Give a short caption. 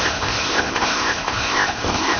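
Car engine turned over on its starter motor without firing.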